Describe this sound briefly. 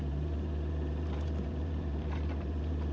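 Mini excavator's diesel engine running steadily, its note sagging briefly a few times under load.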